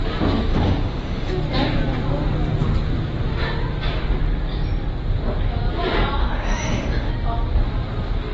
西門市場, 台南市東區 - Old market
Old market, Is being renovated, Walking in the traditional market, A small number of stores in business
Tainan City, Taiwan